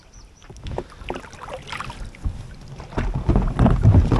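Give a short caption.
Rowing a small boat.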